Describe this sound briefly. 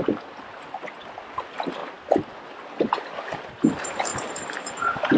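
Wind-driven waves lapping and slapping irregularly against an aluminum bass boat's hull, with wind.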